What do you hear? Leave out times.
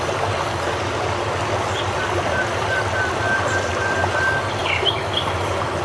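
Steady rush of flowing water.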